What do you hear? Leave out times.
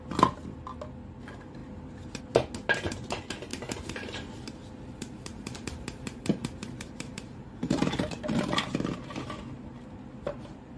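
Hollow plastic toy fruits clicking and clacking as they are handled and knocked against each other.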